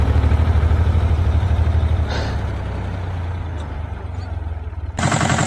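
Small tractor engine running under load as it pulls a fan-type potato digger through the soil, with a steady low pulse that fades after about two seconds. About five seconds in, it cuts abruptly to a walk-behind tractor's engine running louder with a fast, even pulse.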